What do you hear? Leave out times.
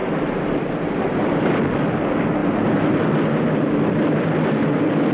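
Steady drone of a motor torpedo boat (Schnellboot) running fast through heavy sea, engine noise mixed with rushing water and wind.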